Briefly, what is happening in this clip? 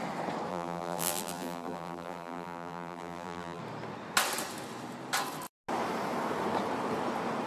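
Steady outdoor road traffic noise with cars passing, swelling gently now and then.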